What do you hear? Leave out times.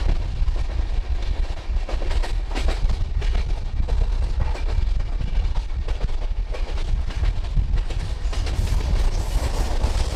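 Indian Railways passenger coach running at speed, heard from its open doorway: a steady rumble and clatter of wheels on rails.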